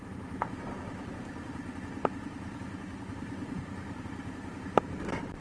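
ATV engine idling steadily, with a few sharp clicks or knocks over it, the loudest near the end.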